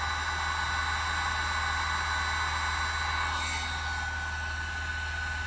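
Electric heat gun running steadily, its fan blowing hot air onto a waterproof heat-shrink butt connector to shrink it over a wire splice: an even rush of air with a thin steady whine, over a steady low hum.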